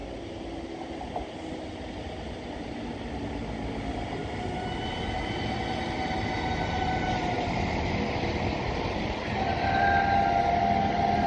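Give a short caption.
Northern passenger train running in alongside the platform.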